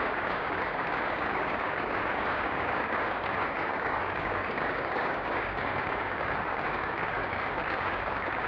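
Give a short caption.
An audience applauding steadily: many hands clapping in a dense, even ovation.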